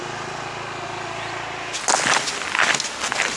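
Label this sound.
vehicle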